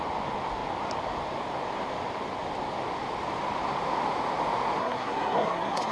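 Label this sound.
river rapids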